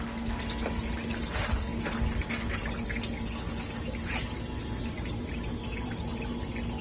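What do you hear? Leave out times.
Water trickling and babbling over the stones of a small garden stream.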